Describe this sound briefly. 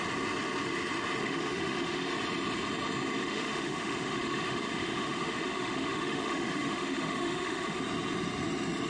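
Gas brazing torch burning steadily with a continuous rushing hiss as its flame heats a copper pipe joint on the refrigerator compressor lines.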